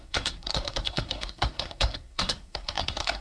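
Rapid, uneven clicking of keys on a computer keyboard, typing at about eight keystrokes a second.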